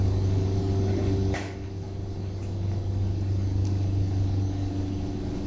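A steady mechanical hum, like a motor running, with one sharp click about a second in, after which the hum drops a little and slowly comes back up.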